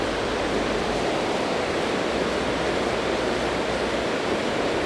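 Steady rush of river water pouring over a low rock dam.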